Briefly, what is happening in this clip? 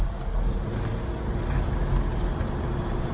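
A car driving slowly, heard from inside the cabin: a steady low engine and road rumble with tyre noise.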